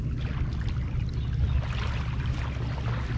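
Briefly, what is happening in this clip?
Water splashing and lapping around a person floating in a river in a buoyancy vest, with irregular splashes over a steady low rumble.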